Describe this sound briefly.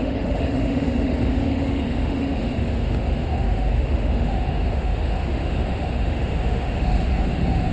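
Radio-controlled airboat's motor and propeller running, a steady low rumble with a faint hum that drifts slowly in pitch.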